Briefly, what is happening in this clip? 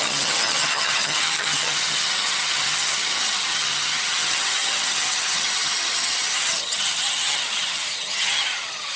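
Power tools working wood: a steady motor sound with the noise of wood being cut or shaped.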